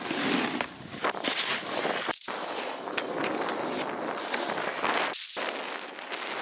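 Snowboards scraping and carving over packed snow, with wind buffeting the microphone and many short sharp crackles from the boards on the snow. The sound drops out briefly twice, about two and a half and five and a half seconds in.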